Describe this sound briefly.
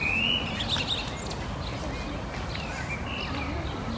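Small birds chirping and twittering in short, wavering calls over a steady low background rumble of outdoor noise.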